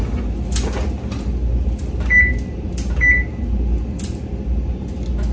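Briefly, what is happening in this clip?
Metal baking pan and oven door clattering as a foil-covered pan is taken out of an electric oven and set on the stovetop.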